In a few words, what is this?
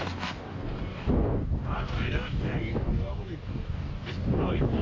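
wind and water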